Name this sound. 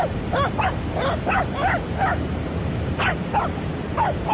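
dog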